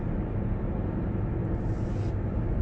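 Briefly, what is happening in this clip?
Steady low rumble of car cabin noise.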